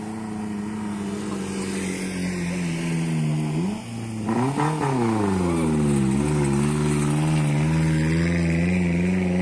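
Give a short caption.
Engines of small vehicles climbing a steep hill, running loud and steady.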